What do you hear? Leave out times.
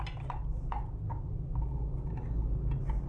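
Small metal and plastic photocopier parts clinking and clicking as they are handled and fitted, in irregular light knocks over a steady low hum.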